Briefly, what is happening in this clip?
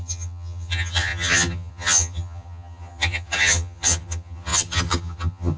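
Metal clicking and clinking of rifle cartridges being handled and loaded into a Mosin-Nagant M44, in a run of irregular sharp clicks with pauses between them.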